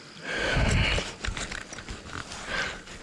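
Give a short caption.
Kayak moving through lily pads under paddle: soft water swishes and faint knocks.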